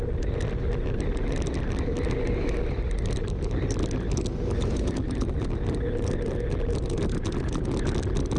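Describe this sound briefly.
Wind rushing over the camera microphone on a fast bicycle descent.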